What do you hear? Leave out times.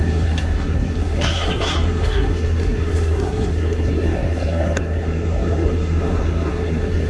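Airbus A320-family airliner cabin noise heard from a window seat: the steady drone of the jet engines and airflow in the climb.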